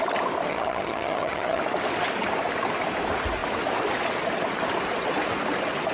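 Shallow mountain river flowing over rounded stones, a steady rush of running water.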